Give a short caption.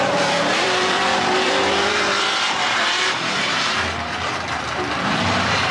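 Drift cars at full slide: engines revving up and down hard with a steady hiss and squeal of tyres.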